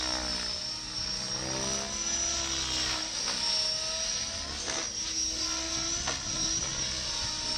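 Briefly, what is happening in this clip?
Logo 700 radio-controlled helicopter flying aerobatics: rotor blades and drive whine rising and falling in pitch again and again as it swoops and changes direction.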